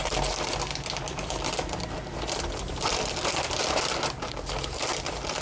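Scissors snipping through a plastic courier mailer bag: a string of irregular, crisp snips, with the plastic crinkling as it is handled.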